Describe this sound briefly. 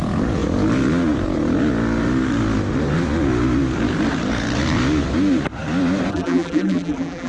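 KTM dirt bike engine revving up and down hard at race pace, heard from a helmet-mounted camera.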